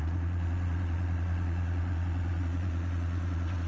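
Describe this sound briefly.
Engine of the machine hoisting the tank on chains, idling steadily with an even low drone.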